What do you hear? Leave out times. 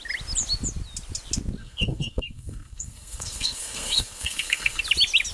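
A songbird singing in varied phrases of short, high notes.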